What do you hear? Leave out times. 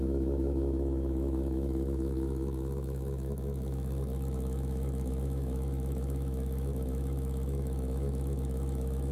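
Honda CB650R's inline-four engine idling steadily just after a cold start, running loud through an aftermarket SC-Project open exhaust canister.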